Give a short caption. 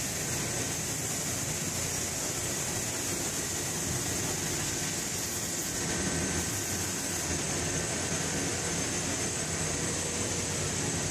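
Haas MDC-500 CNC mill drill center running: a loud, steady machine noise with a strong even hiss over a low hum.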